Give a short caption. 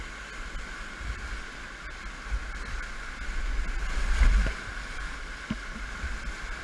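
Whitewater rapids rushing steadily around a kayak, with rumbling bursts of water striking the boat and the camera.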